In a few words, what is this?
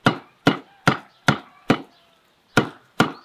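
cleaver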